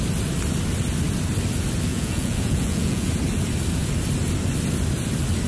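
Loud, steady rushing noise, heaviest in the low end, typical of wind buffeting the microphone outdoors.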